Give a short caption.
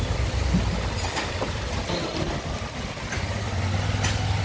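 Cars and motorbikes driving slowly through a flooded street in heavy rain: a steady low engine rumble under the constant hiss of rain and splashing floodwater.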